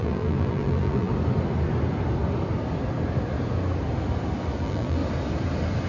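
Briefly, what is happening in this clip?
Steady low roar of a forced-air diesel burner firing into a horizontal carbonization furnace to preheat it.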